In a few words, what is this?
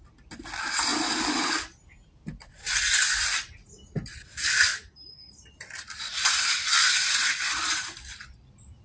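concrete trowel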